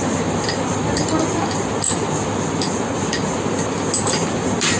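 Dishes clinking: a few sharp knocks of a small glass bowl against a plastic mixing bowl as chopped tomato is tipped in, the loudest knock near the end.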